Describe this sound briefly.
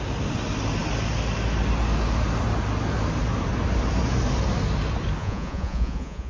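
An electric passenger train passes over a level crossing.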